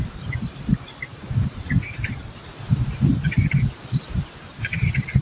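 Irregular low rumbling buffets of wind on the microphone, with faint short high chirps in small clusters a few times.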